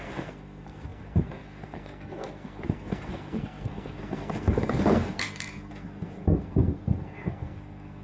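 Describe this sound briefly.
Plastic sacks of aquarium substrate and a cardboard box being handled: rustling.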